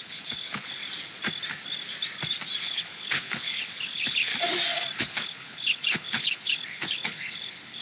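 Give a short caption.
Outdoor nature ambience: many small birds chirping, over a faint steady pulsing tone like insects.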